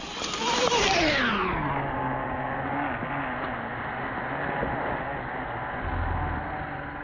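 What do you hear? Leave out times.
Cake Kalk OR electric motocross bike's electric motor whining, rising and falling in pitch with speed, over tyre noise on a leaf-covered dirt trail.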